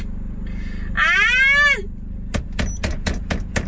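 Hands slapping a leather-wrapped steering wheel in a rapid flurry of about a dozen smacks, roughly six a second, starting about halfway through, over the steady idle of a Peugeot 206 CC's engine. Before the slaps comes a long exasperated vocal cry that rises and falls.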